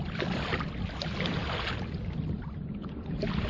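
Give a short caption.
A fishing reel's clicker ticking fast as line is let out with the drag loosened, the ticks thinning out.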